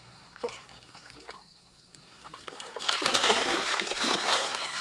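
Hooked brown trout thrashing and splashing at the surface of a shallow creek as it is drawn to the landing net. It breaks into loud, continuous splashing about three seconds in, after a fairly quiet start.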